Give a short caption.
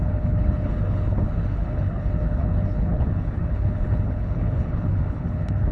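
Car ferry under way: a steady low engine rumble and churning wake, with a faint steady hum at one pitch.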